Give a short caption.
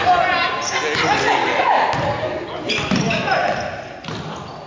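A basketball bouncing on a hardwood gym floor, a few sharp knocks, among players' voices ringing in a large gym hall.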